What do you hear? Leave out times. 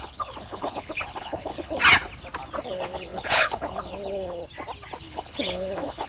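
Chickens clucking on and off in short calls.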